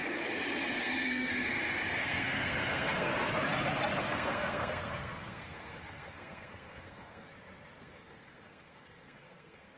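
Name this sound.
steam train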